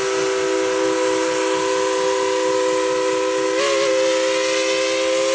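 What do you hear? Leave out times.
Steam locomotive working with a steady rhythm of exhaust chuffs.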